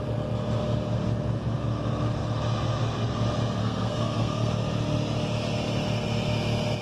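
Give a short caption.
Diesel engines running steadily: an Avant 640 compact loader's engine.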